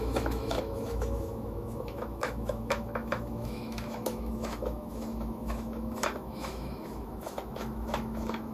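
Scattered small clicks and taps of plastic and a screwdriver as the dusty cyclone assembly of a Dyson V6 cordless vacuum is handled and taken apart, over a faint steady hum.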